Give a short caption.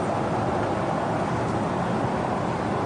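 Steady cabin noise of a Boeing 777-300ER in flight.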